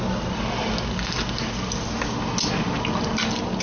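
A person biting into and chewing a mouthful of sub sandwich, with a few short sharp mouth clicks, the strongest in the second half, over a low steady hum.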